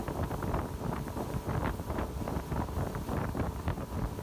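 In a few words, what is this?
wind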